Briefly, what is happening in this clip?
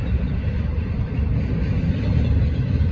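Intermodal freight cars carrying stacked containers and trailers rolling over the crossing.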